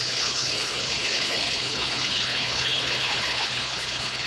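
Busy street noise: a vehicle engine idling steadily under a general din of traffic and distant voices.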